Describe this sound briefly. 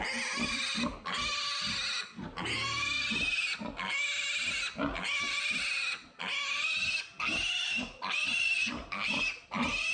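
A piglet squealing in a continuous string of shrill, high-pitched screams, one after another. It is distress squealing while the piglet is held upside down by its hind legs and castrated.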